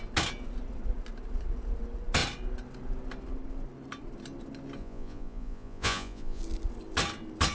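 Half a dozen sharp knocks and clinks at irregular intervals, over a steady low rumble.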